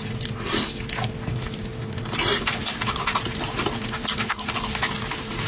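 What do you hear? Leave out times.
Close-miked eating of braised sheep head meat: wet chewing, lip smacks and slurps in an irregular run of short sounds, with the rustle of plastic gloves tearing the meat.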